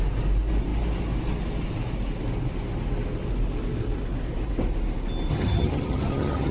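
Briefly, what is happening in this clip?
Combine harvester running steadily while harvesting corn, heard from inside the cab: a loud, even, heavy low drone of engine and machinery.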